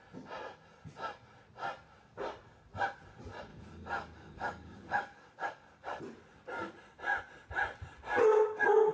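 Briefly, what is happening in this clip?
Heavy, rapid breathing into an empty cardboard cereal box held over the face, after a few light clicks of handling the box.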